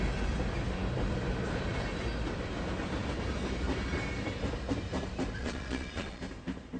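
Freight train's last cars rolling on the rails: a steady wheel rumble, with rhythmic clickety-clack over the rail joints coming through more plainly in the second half, fading as the end of the train moves away.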